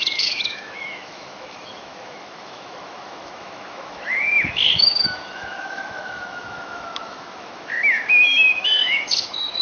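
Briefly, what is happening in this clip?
Eurasian blackbird singing.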